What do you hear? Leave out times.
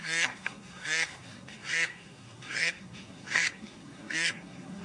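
Scissors cutting construction paper.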